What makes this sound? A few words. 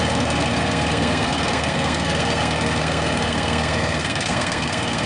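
small engine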